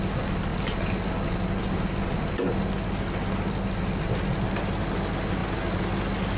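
Steady low electrical hum, with one sharp click about two and a half seconds in and a few faint ticks from handling.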